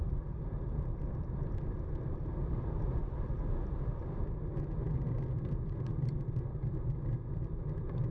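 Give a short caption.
Steady wind and road noise buffeting a bicycle-mounted camera's microphone while riding along a road, with traffic passing.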